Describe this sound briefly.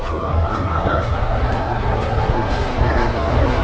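Rimac Nevera's electric motors under hard acceleration.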